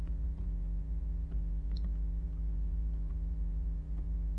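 Steady electrical mains hum with a stack of even overtones, loud and constant on the recording. Faint, irregular computer keyboard clicks sound over it as code is typed, one sharper click about two seconds in.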